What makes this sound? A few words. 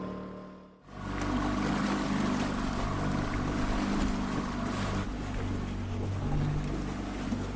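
boat hull water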